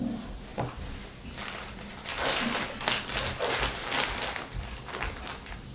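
Thin plastic bag of cotton balls crinkling as a hand rummages in it and pulls cotton balls out: a run of crackly rustles lasting about three seconds, starting about one and a half seconds in.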